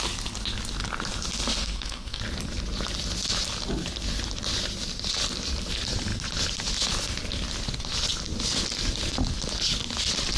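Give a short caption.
White rubber gloves rubbing and sliding against each other as gloved hands interlace, close to a binaural microphone.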